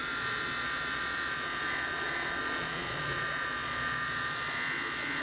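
Cordless T-blade hair trimmer running with a steady buzz as its blade edges the hairline at the temple and sideburn.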